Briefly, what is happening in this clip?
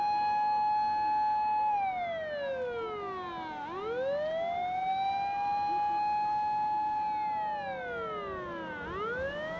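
Fire engine sirens wailing.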